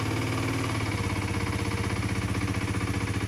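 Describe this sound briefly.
Aprilia RS4 125's single-cylinder four-stroke engine idling steadily just after being started, with an even, rapid pulsing beat.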